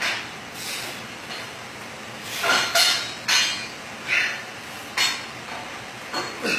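A set of preacher cable curls on a cable machine: a series of short rasping bursts, a fraction of a second each, coming every half second to a second and bunching up in the second half, from the cable, pulley and weight stack moving and the lifter's effort.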